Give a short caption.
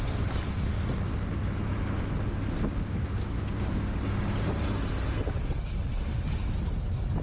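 Duramax diesel pickup driving along a dirt road, heard from a camera on its hood: a steady low rumble of engine and tyres, with wind buffeting the microphone.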